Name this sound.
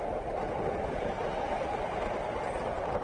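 vehicle interior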